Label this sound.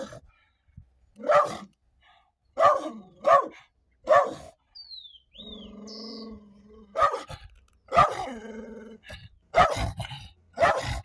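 dog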